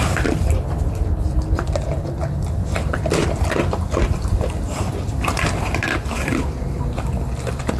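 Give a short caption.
Dogs crunching dry kibble at close range: irregular crunches and clicks through the whole stretch, over a steady low hum.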